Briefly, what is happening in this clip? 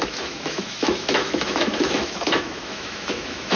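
Scattered knocks and metal clinks of soldiers' boots and gear.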